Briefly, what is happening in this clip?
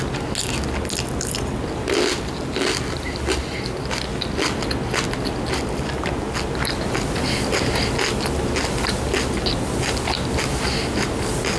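Close-miked chewing of crunchy chips: a run of crisp crunches and bites.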